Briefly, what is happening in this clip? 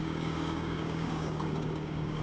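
Honda Dio scooter engine pulling away from a crawl.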